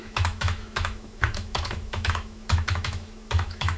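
Typing on a computer keyboard: an uneven run of quick key clicks as a word is typed out.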